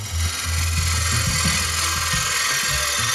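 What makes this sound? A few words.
wood lathe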